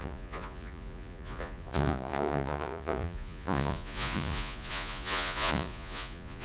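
Cardboard shoebox and lid knocked and closed, a few sharp knocks with the loudest about one and a half seconds in, along with high-heel steps on a hardwood floor; from about halfway on, a plastic shipping bag rustles as clothes are pulled out of it.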